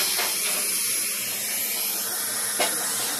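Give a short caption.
Dental suction hissing steadily while it draws from the patient's mouth, with a faint high whine above it and a few light clicks.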